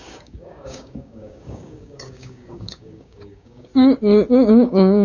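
A woman chewing a mouthful quietly, with a few faint clicks. About four seconds in she gives a string of loud 'mmm' hums of enjoyment that rise and fall in pitch.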